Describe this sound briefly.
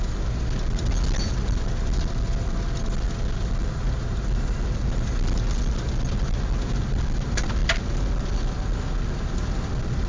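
Car interior noise while driving: a loud, steady low rumble of engine and road noise heard inside the cabin.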